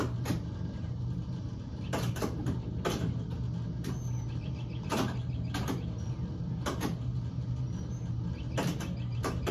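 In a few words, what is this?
dart game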